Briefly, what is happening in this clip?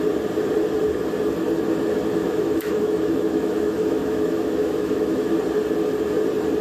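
Steady hum and rush of a gas flame heating a ladle of Babbitt metal, with a few light clicks and taps.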